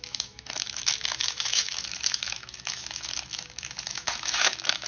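Foil wrapper of a hockey card pack crinkling and crackling as it is pulled and torn open by hand.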